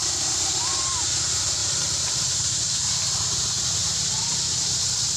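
Outdoor forest ambience: a steady high hiss with a low rumble underneath, and a few faint short chirps about a second in and again later.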